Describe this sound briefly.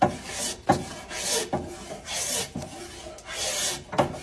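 Metal spokeshave shaving the edge of a wooden board, each stroke a short rasping cut as the blade lifts a long curled shaving.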